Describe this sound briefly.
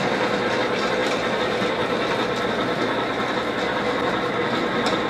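Bachmann G-scale model locomotives running on brass track, their geared electric motors giving a steady whir with the wheels rolling on the rails.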